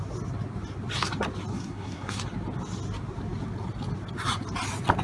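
Pages of a photobook being turned by hand: several brief paper rustles and slides, the loudest cluster near the end.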